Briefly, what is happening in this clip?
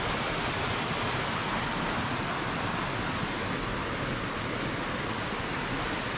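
Rushing water.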